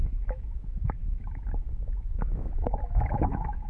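Lake water heard from a submerged camera: a steady low rumble with muffled gurgling and scattered knocks, and a denser bubbly swirl about three seconds in.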